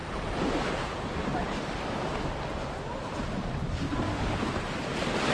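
Wind buffeting the microphone over the steady wash of small waves on a beach, with a louder wash or gust about four and a half seconds in.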